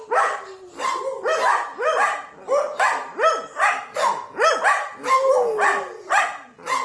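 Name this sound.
dog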